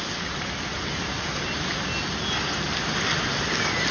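A steady background ambience: an even, noise-like hush with no distinct events, rising very slightly in level.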